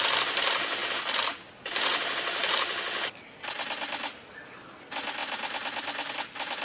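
Camera shutters firing in rapid continuous bursts: a long run of fast clicking, a brief pause, a shorter run, a quieter gap just before halfway, then steady clicking again through the second half.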